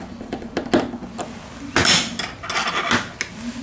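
Several sharp metal clicks and clinks from a precision screwdriver working a small screw in a smartphone's metal mid-frame, the loudest about two seconds in, with a brief ring after it.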